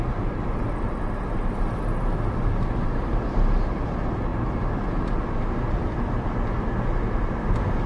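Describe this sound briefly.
Alfa Romeo 156 cruising at a steady speed, heard from inside the cabin: a constant mix of engine hum, tyre rumble and wind noise with no change in pace.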